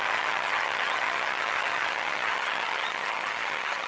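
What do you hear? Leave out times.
Applause from a crowd, a dense steady clapping that slowly fades out.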